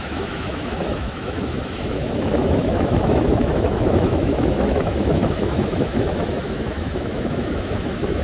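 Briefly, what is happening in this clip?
Sea surf breaking and washing up a beach.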